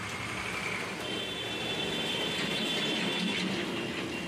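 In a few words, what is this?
hair clipper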